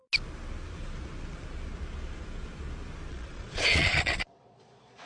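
Steady road rumble inside a moving car, with a loud short burst about three and a half seconds in.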